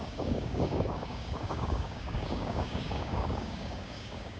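Jet aircraft engines of a departing plane climbing away: a low, uneven rumble with a crackle in it and a fainter hiss above.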